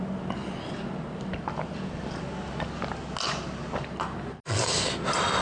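Close-up eating sounds: quiet sips and swallows of water from a glass, then after an abrupt cut, wet squelching as fingers work into a thick mutton curry.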